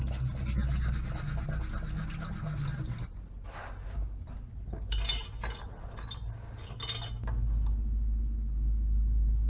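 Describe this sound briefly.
Kitchen tap running into a stainless steel sink while a metal spoon is rubbed clean under the stream.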